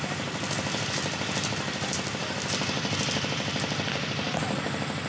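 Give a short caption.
Steady low motor hum.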